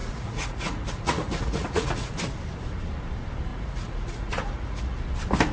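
Paper template crinkling and rustling as a hand presses and creases it against sheet metal: quiet, with runs of short crackles about half a second in and again near the end.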